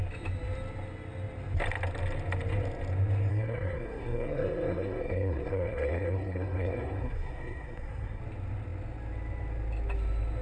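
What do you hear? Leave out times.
Kramer 380 compact wheel loader's engine running under load while it plows snow, with a whine that rises and falls in pitch.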